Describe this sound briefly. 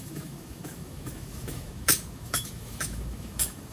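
Hands working in a gravel-covered garden bed: scattered sharp clicks of small stones knocking together, with light rustling.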